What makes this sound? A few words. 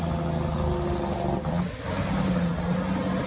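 truck engine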